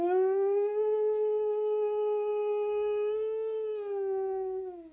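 A Siberian husky's single long howl: it slides up at the start, holds one steady pitch for about five seconds, then sinks slightly and fades out near the end.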